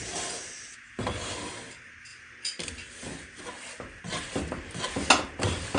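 A spoon stirring and scraping a thick, sticky no-bake cookie mixture around a cooking pot: irregular rubbing scrapes, with a brief lull about two seconds in and quicker strokes in the second half.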